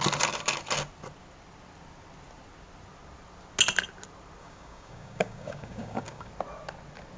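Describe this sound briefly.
Metal binder clip clicking and clattering as it is handled and set into a small box, in two short bursts.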